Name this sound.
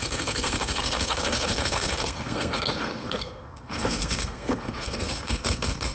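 wire brush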